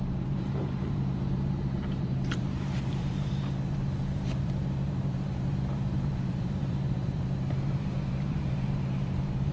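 A steady low mechanical hum, with a few faint clicks from hands working small bolts and a plastic mount.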